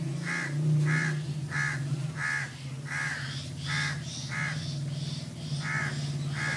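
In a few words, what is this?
bee swarm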